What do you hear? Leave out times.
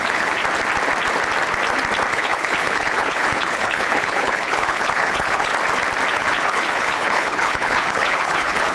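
Large theatre audience applauding steadily, a long, unbroken round of clapping greeting a performer's entrance.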